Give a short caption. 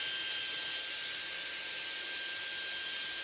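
Shark mini cordless handheld vacuum running steadily with a thin high whine, sucking spilled sugar up off a carpet.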